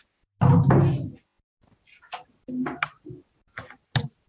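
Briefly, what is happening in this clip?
A few irregular knocks and thumps.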